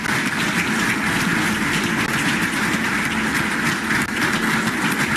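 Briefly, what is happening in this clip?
Audience applause: many people clapping steadily in a hall.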